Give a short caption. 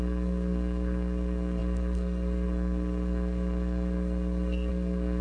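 Steady electrical mains hum, a low buzz with many overtones.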